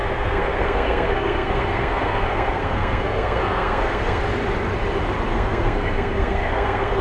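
Airbus A330neo's twin Rolls-Royce Trent 7000 turbofans at takeoff thrust: steady jet engine noise with a faint steady whine in it, as the airliner rotates and lifts off.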